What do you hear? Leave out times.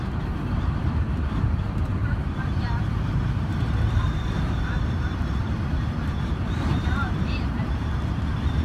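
Steady low drone of a 2011 VDL Bova Futura coach's diesel engine with road and tyre noise, heard from inside the passenger cabin while under way.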